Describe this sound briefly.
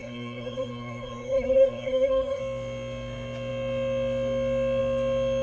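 A steady, humming drone of several held tones, unchanging and without rhythm.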